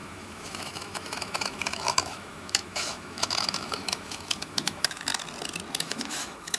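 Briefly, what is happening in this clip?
Scissors snipping through a photograph.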